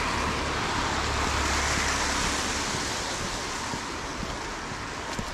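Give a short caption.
A car passing on a nearby road.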